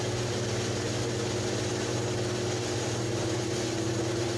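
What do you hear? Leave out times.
Electric pottery wheel motor running at a steady speed, a constant hum with one steady tone.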